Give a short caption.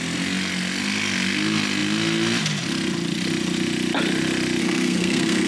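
Small 110cc ATV engine running and revving, its pitch rising and falling.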